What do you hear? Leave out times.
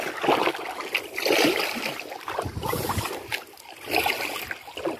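Kayak paddle strokes in calm lake water.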